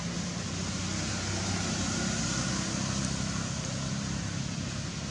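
Steady low droning hum over a wash of noise, its pitch shifting slightly, cutting off abruptly near the end.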